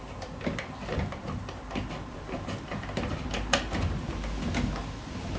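Hex key turning a cap head screw into a chair frame, giving soft, irregular small clicks and scrapes as the key catches and turns in the screw head, one slightly louder click just before three and a half seconds in.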